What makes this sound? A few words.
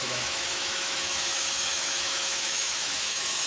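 electric hum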